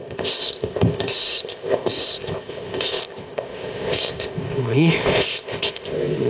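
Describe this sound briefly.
Socket ratchet wrench clicking in short, irregular runs as it turns a rear brake caliper bolt.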